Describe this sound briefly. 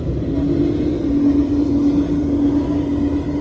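G-scale model electric locomotive and train running on garden railway track.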